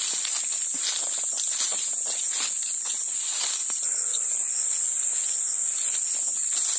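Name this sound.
footsteps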